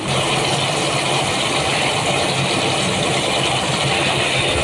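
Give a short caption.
Chicken korma simmering in oil-rich masala gravy in a wok, a steady bubbling sizzle over a low hum.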